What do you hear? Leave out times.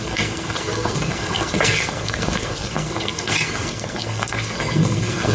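Thin fish curry with cauliflower and potato simmering in a wok, a faint steady bubbling hiss.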